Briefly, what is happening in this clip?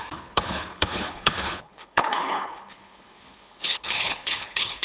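Hammer driving small nails into a thick wooden board on a workbench. It comes as several runs of quick, sharp taps with pauses in between.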